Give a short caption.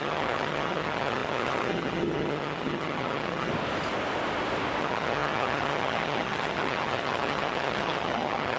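Heavy rain pouring steadily.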